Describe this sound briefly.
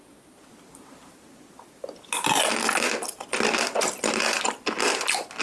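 Close-miked crunching and chewing of tanghulu, the hard sugar shell on candied fruit cracking between the teeth in quick crackly bites.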